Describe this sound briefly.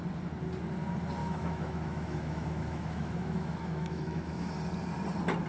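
Tata Hitachi hydraulic excavator's diesel engine running steadily under working load, with a whine that comes and goes as the boom and bucket move.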